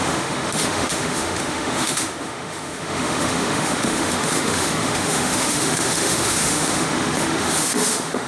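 Cardboard box and paper packing rustling, with a few sharp clicks and taps as the new axle is unpacked, the loudest near the end. A steady rushing noise runs underneath, dipping for a moment about two seconds in.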